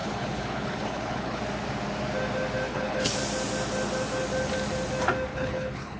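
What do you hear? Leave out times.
Hong Kong MTR M-Train standing at the platform with a steady hum from its ventilation.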